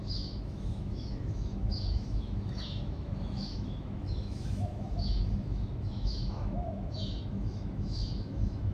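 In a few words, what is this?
bird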